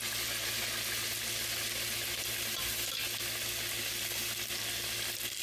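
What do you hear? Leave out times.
Hot Cheeto-crusted corn dogs deep-frying in hot oil in a stainless steel pot.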